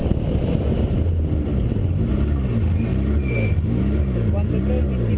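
Citroën Saxo VTS 16V's 1.6-litre sixteen-valve four-cylinder engine heard from on board, first running with heavy road and wind rumble, then from about one and a half seconds in rising and falling in pitch over and over, about once a second, as the revs swing up and down at low speed.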